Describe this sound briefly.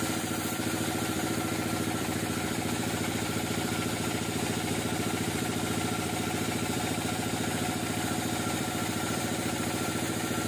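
Log band sawmill running steadily with its blade cutting lengthwise through a thick log: a loud, even machine sound with several steady tones and no pauses.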